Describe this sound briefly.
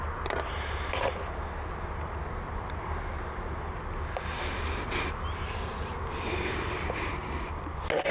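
Wooden beehive boxes and frames being handled: scattered knocks and scrapes of wood on wood.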